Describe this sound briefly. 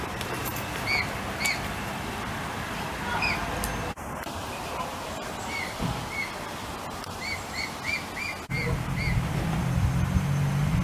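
Mute swan cygnets calling: short, high whistled peeps, each a quick rise and fall, often in pairs.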